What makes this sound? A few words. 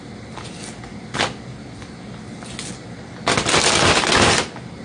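plastic bag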